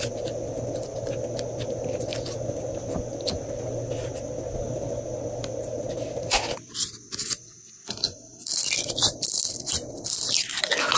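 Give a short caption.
Clear glossy slime squeezed, poked and pulled by hand, giving sticky crackles and small pops in spells.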